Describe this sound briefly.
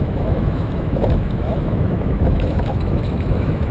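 Wind buffeting the microphone in a steady low rumble, with choppy lake water slapping against the boat's hull.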